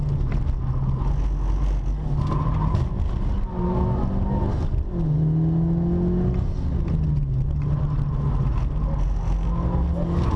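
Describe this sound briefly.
Mitsubishi Lancer Evolution V's turbocharged four-cylinder engine heard from inside the cabin, revving up and dropping back repeatedly through gear changes while the car is driven hard.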